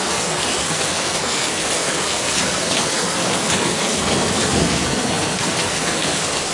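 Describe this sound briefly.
A steady, even hiss that sounds like rain, with a few faint ticks scattered through it.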